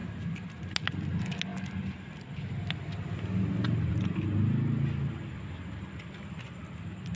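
A motor vehicle's engine running nearby, a low steady rumble that swells about three to five seconds in, with scattered faint clicks over it.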